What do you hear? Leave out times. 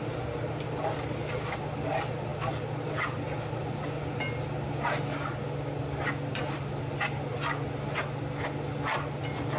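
A spatula scraping and stirring flour through chicken and mushrooms in a non-stick frying pan, in irregular strokes, over a steady low hum.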